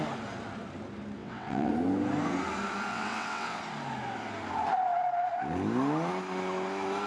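A small open-top car's engine revving up and down hard as it is thrown around tight turns, with tyres squealing. About five seconds in, a sustained tyre squeal holds briefly as the engine drops off, then the revs climb again.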